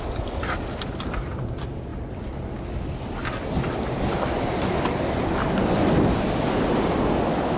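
Wind buffeting the microphone over the wash of sea water, with scattered small ticks and rustles of a nylon trammel net being handled as a fish is worked free of the mesh.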